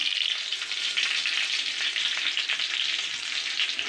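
Shallots and dried red chillies frying in hot oil in a metal pan: a steady sizzle with a fine crackle.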